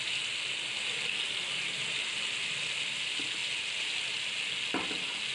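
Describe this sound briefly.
Marinated fish pieces shallow-frying in a little oil on an iron tawa: a steady sizzle.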